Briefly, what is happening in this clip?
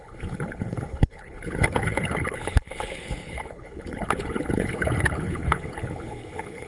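Scuba regulator breathing heard underwater.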